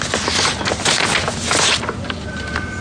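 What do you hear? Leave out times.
Sheets of office paper rustling and crinkling as they are leafed through and shuffled by hand, in an irregular series of short rustles.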